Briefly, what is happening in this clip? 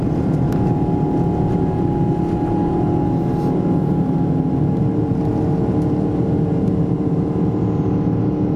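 Cabin noise inside a Boeing 777-200ER on departure: its twin jet engines running at high thrust, with rushing airflow and a few steady hums.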